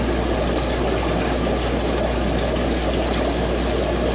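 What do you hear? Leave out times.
Steady bubbling and trickling of water from an aquarium's air-lift bubbler, with a low steady hum underneath.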